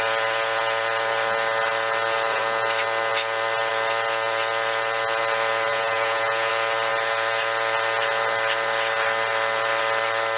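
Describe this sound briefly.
Gas-engine pressure washer running steadily, with the high-pressure spray hissing from the wand against the aluminium hull.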